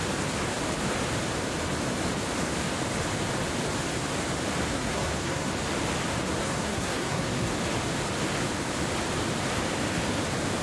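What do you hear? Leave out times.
Creek water rushing over rocks in rapids, a steady, loud, even rush.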